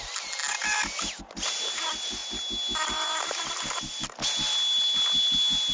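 Electric drill spinning a paddle mixer in a cup of epoxy resin, played sped up: a steady high whine over a fast, even clatter, broken by two brief gaps.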